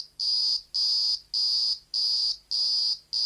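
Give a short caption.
Green grocer cicada calling.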